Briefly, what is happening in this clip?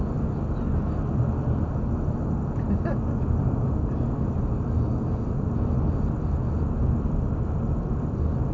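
Steady road and engine noise inside a car cruising on a highway.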